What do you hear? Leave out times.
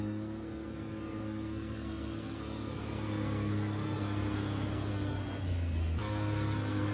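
Timberjack skidder's engine running as the machine drives along a skid trail, heard loud from the operator's seat.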